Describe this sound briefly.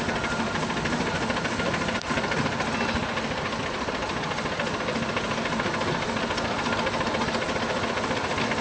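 Miniature Romulus-type steam locomotive working hard up a gentle gradient: a steady run of exhaust beats with steam hiss.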